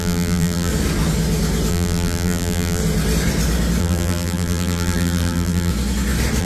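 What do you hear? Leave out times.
Vintage hot-rod race car's flathead engine idling steadily, its idle speed shifting up and down several times as it is adjusted at the carburetor.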